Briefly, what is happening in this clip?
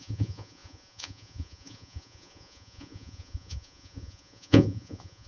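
Toad-headed turtles moving about in a plastic tank: scattered light taps and scrapes of claws and shells on the plastic.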